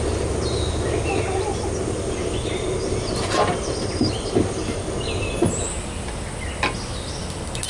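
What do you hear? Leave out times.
Metal utensils clinking and knocking against metal cooking pots, a ladle stirring and a knife striking the pot rim, in about ten separate sharp strikes.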